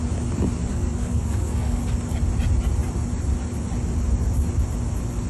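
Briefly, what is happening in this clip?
Steady high chirring of an outdoor insect chorus, with a few faint soft knocks.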